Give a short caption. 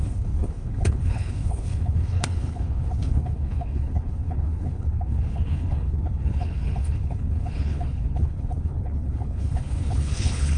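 Car cabin road and engine noise, a steady low rumble.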